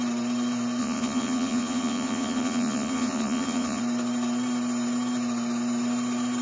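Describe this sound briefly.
WonderMill electric grain mill running at full speed with a loud, high motor whine.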